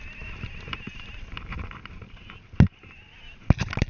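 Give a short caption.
Revvi 16 Plus electric balance bike ridden over bumpy grass: a steady high whine from its electric motor under a constant rattle and knocking of the bike and camera mount over the bumps.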